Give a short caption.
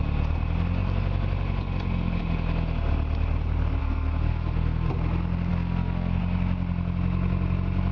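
John Deere 2355 tractor's diesel engine running under way on a test drive after a clutch replacement, heard from inside the cab, its engine speed rising and falling several times.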